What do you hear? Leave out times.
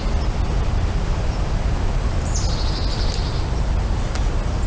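Steady low rumble of wind buffeting the microphone.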